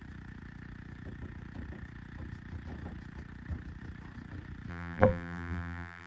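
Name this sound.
hum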